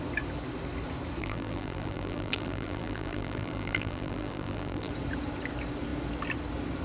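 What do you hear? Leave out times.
Corn-syrup water poured from a plastic measuring jug into small glass jars: faint trickling and scattered drips.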